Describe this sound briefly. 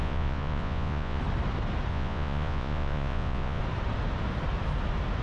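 Steady loud roar of rushing water mixed with wind on the microphone.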